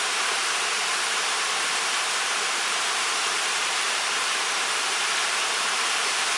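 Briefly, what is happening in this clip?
Shallow river water running fast over rocks and cobbles in a riffle, a steady, even rush with no change.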